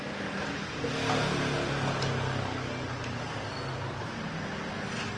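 A motor vehicle's engine hum that swells about a second in and eases off a few seconds later, with a few faint clicks.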